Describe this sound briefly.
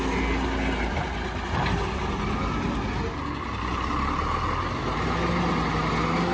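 Diesel engine of a JCB backhoe loader running steadily under load, with a few sharp knocks.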